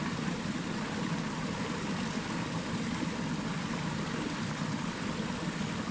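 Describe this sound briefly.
Small rocky forest stream running over a little cascade close by: a steady, unbroken rush of water.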